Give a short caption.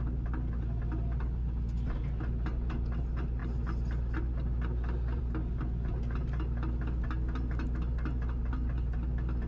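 Excavator's diesel engine running steadily, heard from inside the cab, with a fast, even rattle over its drone.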